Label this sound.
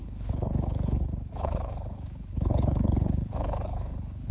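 cat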